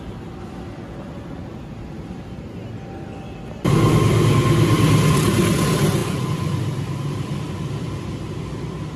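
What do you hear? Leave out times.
Railway station ambience: a quieter, even background.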